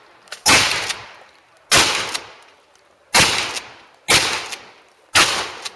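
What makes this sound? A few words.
shotgun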